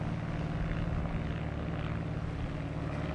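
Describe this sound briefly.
Steady low drone of a cabin cruiser's inboard engines running at slow cruising speed.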